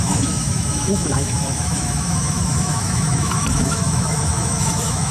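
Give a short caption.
Steady high-pitched insect chorus.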